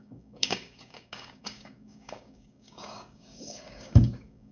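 Thin plastic water bottle crinkling and clicking in the hand as it is handled and capped, then a loud thud on the table about four seconds in.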